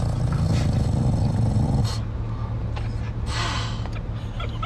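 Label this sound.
dog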